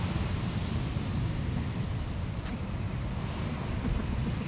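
Steady low outdoor rumble with no speech.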